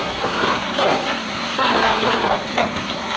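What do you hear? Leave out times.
Heavy diesel earthmoving machinery at work: an engine running steadily.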